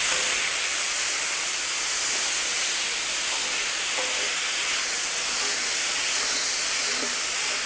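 Gyros meat strips sizzling in a very hot pan, a steady dense hiss as the meat juice boils off, while two wooden spatulas stir and toss the meat.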